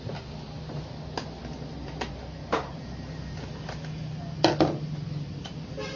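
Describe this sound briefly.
Scattered clicks and knocks of hands and a metal tool handling an opened stereo amplifier's chassis and front-panel knobs.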